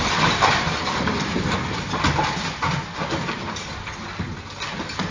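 Masonry, rubble and roof tiles crashing and clattering down as part of an old house is demolished. It is a dense rattle of many knocks, loudest in the first second and thinning out towards the end.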